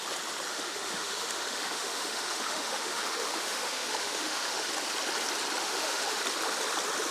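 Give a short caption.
Small rocky woodland brook rushing and tumbling steadily over boulders.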